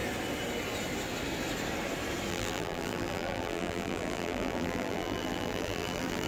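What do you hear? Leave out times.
Battery-powered ride-on toy car driving on a hard marble floor: its electric drive motors and hard plastic wheels make a steady rolling rumble, with a faint thin whine that comes and goes.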